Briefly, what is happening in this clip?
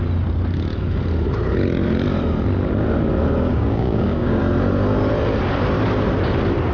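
4x4 ATV engine running hard while being raced over a dirt track. Its pitch rises and falls continuously as the throttle is worked.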